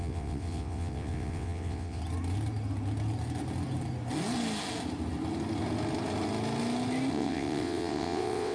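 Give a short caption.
Small-block Chevy V8 of a two-wheel-drive pickup at a truck pull, idling low.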